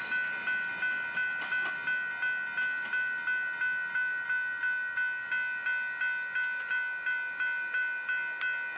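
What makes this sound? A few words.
crossing bell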